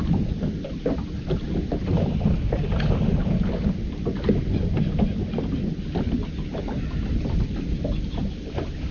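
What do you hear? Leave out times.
Wind buffeting the microphone in a low, steady rumble, with small irregular ticks and slaps of water against a small boat's hull.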